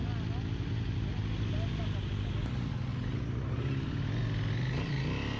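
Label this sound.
motorcycle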